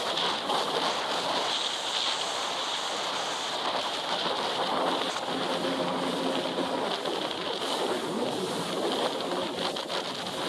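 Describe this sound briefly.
Sea-Doo GTS jet ski running at speed, about 36 mph: a steady engine drone under the rush of water and wind on the microphone.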